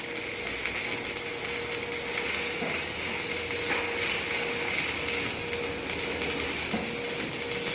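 Shielded metal arc (stick) welding: the flux-coated electrode's arc crackles and sizzles steadily as a bead is run, with a faint steady hum underneath and a single sharp knock near the end.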